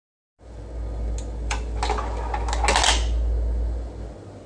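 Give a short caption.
Philips CD 303 CD player's motorized disc drawer sliding open.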